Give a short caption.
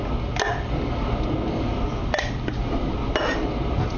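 Irregular sharp clinks and knocks of a metal can and utensil against a food processor bowl as drained Rotel tomatoes are tipped in, over a steady low hum.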